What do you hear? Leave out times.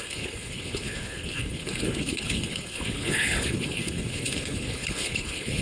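Chumba VF2 mountain bike rolling over rocky dirt singletrack: tyres crunching over the ground and the bike rattling over bumps, with wind on the microphone.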